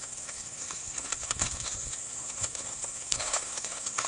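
Pony chewing and crunching food: a scatter of small crunchy clicks with a few soft thumps.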